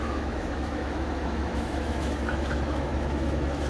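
Steady low hum and faint hiss of room background noise, with no distinct events.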